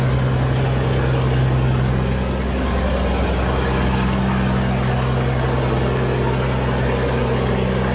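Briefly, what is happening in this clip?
A boat engine running steadily at close range, a low even hum that holds for the whole stretch, with water churning.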